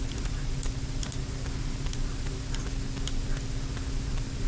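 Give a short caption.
Small plastic toy pieces clicking and tapping at irregular intervals as they are handled and pushed together, over a steady low hum.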